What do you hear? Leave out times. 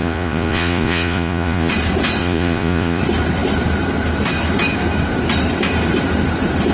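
Passenger coaches of an express train rolling past.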